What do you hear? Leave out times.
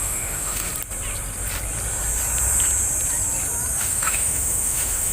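Metal spatula stirring and turning duck meat and chopped tomatoes in a steel pot, giving a few faint scrapes and clicks over a steady high hiss.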